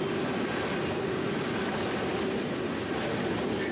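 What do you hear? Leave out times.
Tank cars of a CSX freight train rolling past close by: a steady, loud rumble of steel wheels on rail, with wheels clicking over rail joints at irregular intervals and a thin high squeal that comes and goes.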